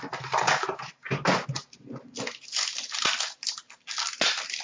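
Foil trading-card pack wrapper being crinkled and torn open, an irregular crackling, with two sharp clicks about three and four and a half seconds in.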